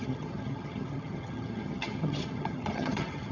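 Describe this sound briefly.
Kitchen items being handled while food is seasoned: a few scattered clicks and knocks.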